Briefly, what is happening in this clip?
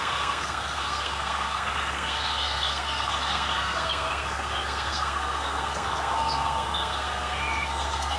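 Many small birds singing and calling at once in a dawn chorus, dense overlapping chirps throughout.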